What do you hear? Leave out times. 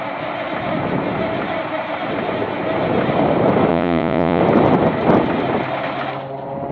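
Caterpillar 3406B diesel in a 1980 Kenworth W900A cold-starting at 20°F after three weeks sitting. It cranks on the starter with a steady whine, begins firing and grows louder.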